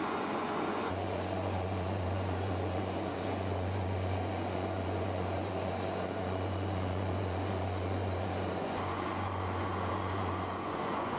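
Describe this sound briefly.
Steady hum and rushing noise of launch-pad ground equipment around a rocket on the pad, with a strong low drone and a faint high whine that wavers in pitch.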